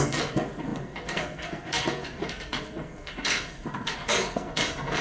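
Metal tools and steel pipe clanking against a bench pipe vise and workbench: a string of sharp metallic knocks and clinks at irregular intervals, about five of them loud.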